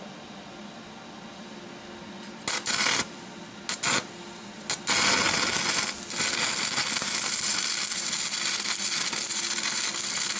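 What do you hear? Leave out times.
Electric arc welding on the steel caster mount of a crop sprayer.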